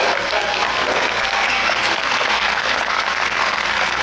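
Audience applauding steadily, with a few voices mixed into the clapping.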